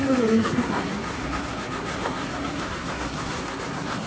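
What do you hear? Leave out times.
Crayon scribbling on paper: quick back-and-forth shading strokes, a faint steady rubbing.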